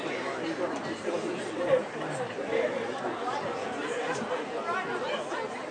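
Indistinct, overlapping chatter of spectators' voices, with one brief louder moment about one and a half seconds in.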